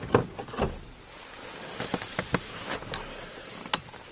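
A handful of light, irregular knocks and taps from a person shifting about in an aluminum jon boat, against a faint outdoor background.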